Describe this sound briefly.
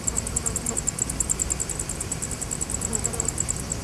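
Insects chirring steadily, a rapid pulsing high-pitched buzz that carries on without a break, over a faint low hum.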